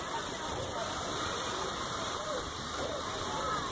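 A steady, loud mechanical noise like an engine running, unbroken throughout, with a few faint voices in the background.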